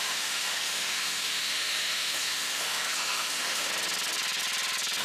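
Airsoft electric rifle firing one continuous full-auto burst from a motorized 1200-round drum magazine, its feed motor running, with a dense rattle of BBs striking rusty steel barrels.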